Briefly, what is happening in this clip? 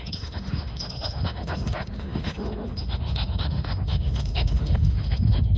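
Two French bulldogs play-wrestling: their breathing and snuffling close to the microphone.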